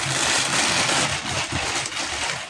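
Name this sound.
plastic bag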